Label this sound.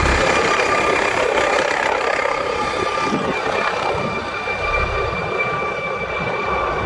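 helicopter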